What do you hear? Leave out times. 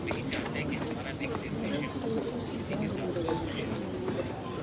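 Indistinct murmur of several people's voices in a large chamber, with a few light clicks.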